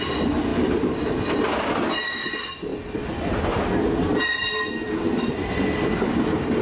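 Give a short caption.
Passenger train of stainless-steel cars rolling past close by, the wheels clattering over the rails with a sustained high squeal from the running gear.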